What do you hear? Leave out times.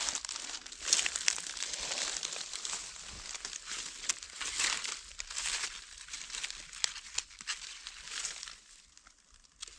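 Dry fallen leaves rustling and crackling as they are handled and pushed aside on the forest floor, with many sharp little crackles.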